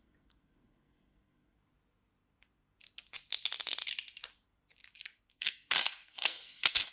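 The red plastic cap of a glass Kikkoman soy sauce dispenser bottle being twisted and handled: a rapid run of fine clicking and crackling about two and a half seconds in, then a series of sharper separate clicks and crackles.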